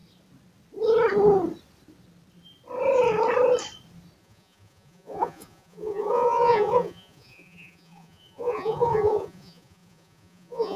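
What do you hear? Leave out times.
Cats meowing.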